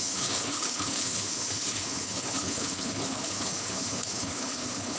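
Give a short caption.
Chopped onions and tomatoes sizzling in hot oil in an aluminium kadhai as they are stirred with a spatula, a steady hiss that eases off slightly.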